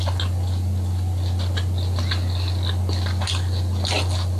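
Close-up chewing of a mouthful of Brussels sprout: scattered wet mouth clicks, a few more of them near the end, over a steady low hum.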